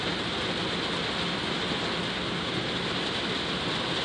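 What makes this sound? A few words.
rain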